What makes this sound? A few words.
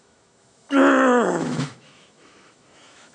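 man grunting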